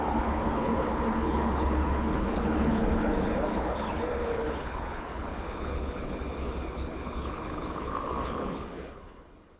景美村, Sioulin Township - Train traveling through
In the railway level crossing, Train traveling through, The weather is very hot
Zoom H6 MS+Rode NT4